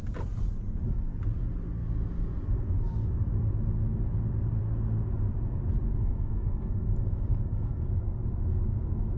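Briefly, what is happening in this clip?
Road and engine noise of a car being driven.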